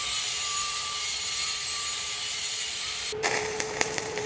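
Stick (SMAW) welding arc burning a 7018 electrode at about 90 amps while weaving a pass on pipe: a steady hiss that changes about three seconds in to an irregular crackle of sharp pops.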